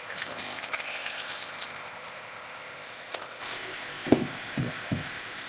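White vinegar poured from a plastic gallon jug into a plastic tub over a rusty 4 lb sledgehammer head, filling it for a rust-removing soak: a splashing trickle of about three seconds. Then four dull knocks as the steel hammer head is set down and turned over on a wooden tabletop, the first the loudest.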